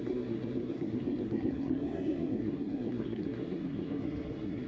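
Ford Mustang GT's 5.0 L V8 idling steadily through a Corsa Extreme exhaust with a newly fitted X-pipe, a deep, even burble from the rear tailpipes.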